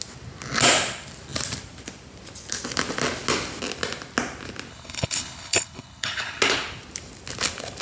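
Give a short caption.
A plastic piping bag filled with slime crinkles and rustles as it is handled and squeezed.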